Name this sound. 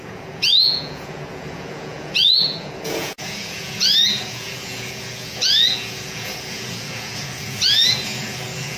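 canary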